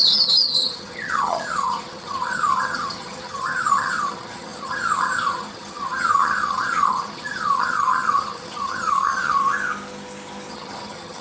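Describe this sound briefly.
Quick falling chirps, first a few high ones.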